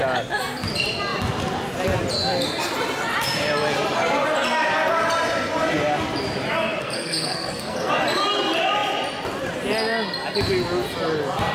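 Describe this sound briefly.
Basketball bouncing on a hardwood gym court during play, with spectators talking close by throughout and the sound echoing in the large gym.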